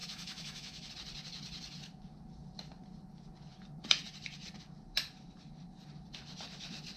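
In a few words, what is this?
rubbing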